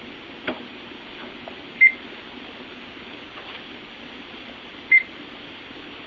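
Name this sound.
barcode scanner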